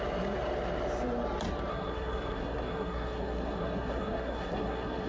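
Carel soft bonnet hair dryer running steadily on its high setting, its blower pushing air through the hose into the bonnet. A single sharp click stands out about one and a half seconds in.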